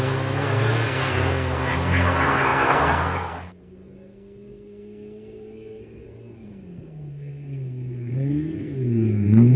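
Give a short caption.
Rally car engine revving hard on a snow stage, its pitch climbing and dropping repeatedly with gear changes and throttle lifts.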